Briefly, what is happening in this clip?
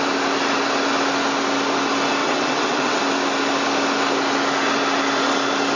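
Helicopter in flight heard from inside the cabin: a steady engine and rotor drone with a constant low hum and faint high whines.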